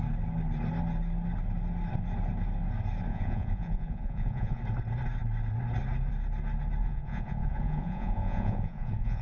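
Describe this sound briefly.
Polaris RZR side-by-side engine running under way, its pitch rising and falling as the throttle is worked along a dirt trail.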